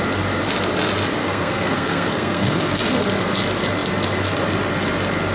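Dried red chillies, coriander seeds, halved shallots and curry leaves sizzling softly in a little oil in a large metal pot as they roast, with faint scattered crackles. A steady low hum runs underneath.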